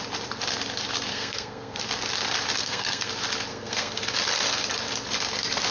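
Packing material rustling and crackling as it is pulled off and crumpled by hand to unwrap a potted houseplant, with a louder burst of crinkling a little under four and a half seconds in.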